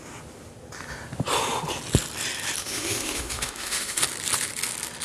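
A packet or wrapper being crinkled and crumpled in someone's hands, starting about a second in: a dense, crackly rustle full of small clicks, with a few soft thumps.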